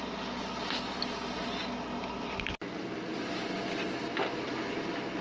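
Truck-mounted leaf vacuum unit running steadily, a continuous engine-and-fan drone heard muffled through a house window, with a few faint clicks and a momentary dropout just before the middle.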